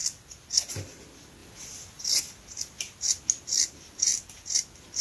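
Scissors snipping through a thin cotton sock to cut strips: a series of faint, short snips, about two a second.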